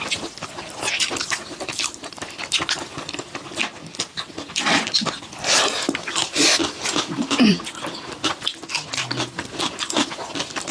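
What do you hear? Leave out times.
Close-miked eating: two people chewing and smacking their lips on mouthfuls of fried rice eaten by hand, a dense run of wet clicks and smacks.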